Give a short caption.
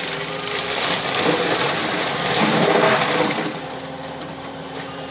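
Bobcat skid-steer with a forestry mower attachment running close by.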